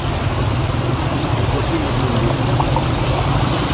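Floodwater rushing and splashing along a flooded street, recorded on a phone, with a steady low rumble underneath.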